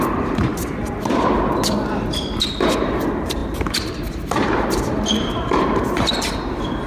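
Tennis rally: sharp pops of rackets striking the ball, several times, with short high squeaks in between the hits.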